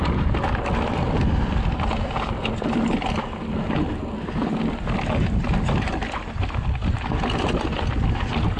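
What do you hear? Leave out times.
Mountain bike ridden over a rough trail, with irregular clicks and rattles and wind rumbling on the microphone.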